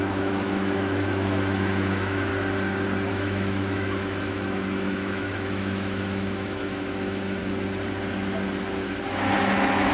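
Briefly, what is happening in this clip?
John Deere tractor running steadily under load while its front and side mowers cut standing grass.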